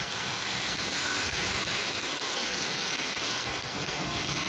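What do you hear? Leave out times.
OO gauge model trains running on the layout.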